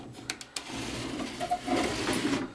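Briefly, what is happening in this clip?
Old wooden window shutters being pushed open by hand.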